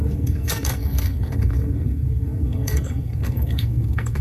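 Small cardboard gum box being handled and opened, with a few light clicks and taps scattered through, several close together near the end.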